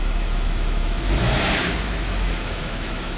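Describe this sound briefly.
Jeep Wrangler's engine running as it reverses slowly into a garage: a steady low rumble.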